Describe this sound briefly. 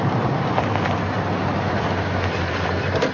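An SUV's engine running steadily with tyre and road noise as it pulls up and stops.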